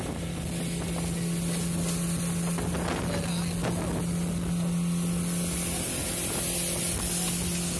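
A 50 hp outboard motor pushing a speedboat at speed, running at a steady, unchanging pitch, with wind buffeting the microphone.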